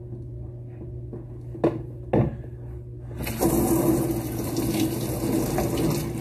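Two sharp knocks about one and a half and two seconds in, then a kitchen faucet's spray is turned on a second later: water rushing through a soap-covered cone air filter and into the sink.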